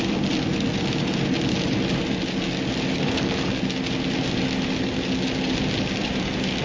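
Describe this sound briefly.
Steady noise of a car driving: tyre noise on the road surface with a low engine hum.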